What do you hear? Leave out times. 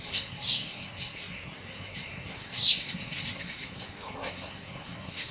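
Chickens.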